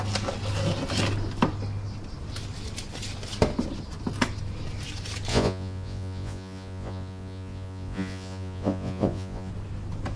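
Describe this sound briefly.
Scattered clicks, taps and light rattles of parts and hand tools being worked in an engine bay, over a faint steady low hum.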